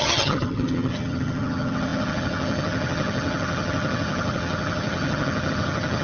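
A 2017 BMW X6 M's twin-turbo V8 starting up, heard from behind at the quad exhaust tips. It catches about half a second in, and its revs ease down over the next second or so into a steady idle.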